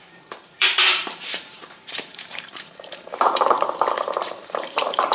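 Metal spoon stirring a runny egg mixture in a steel kadai, scraping and clinking against the pan: one loud scrape about half a second in, then a quick run of clinks near the end.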